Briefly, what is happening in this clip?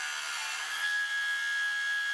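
Harbor Freight Mighty Mite 4-inch mini table saw running, its small universal brushed motor whining steadily as the stock 40-tooth plain steel blade is fed slowly through a piece of wood. The non-carbide blade barely cuts and burns its way through the wood rather than sawing it.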